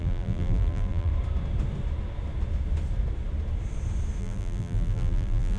Neumünster, Deutschland - 6 minutes on a train
About 6 minutes of a rather quiet train ride until arriving in Neumünster and the quietness is over. Rumbling, creaking, squeaking, announcement of next stop, doors, new loud passengers.
Zoom H6 recorder x/y capsule
18 December, 10:42